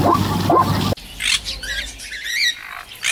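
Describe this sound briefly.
A string of separate animal sounds. First come low animal sounds.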